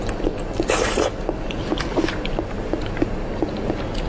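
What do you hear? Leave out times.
Close-miked chewing with wet mouth clicks and lip smacks.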